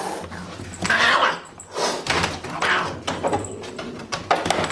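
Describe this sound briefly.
An angry cat crying out again and again, about five loud cries, with knocks from the wire trap cage and plastic pet carrier being handled.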